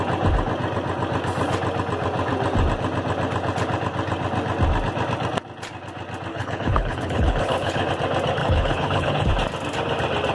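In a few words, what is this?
motorcycle engine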